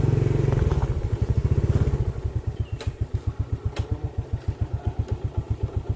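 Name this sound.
motorcycle engine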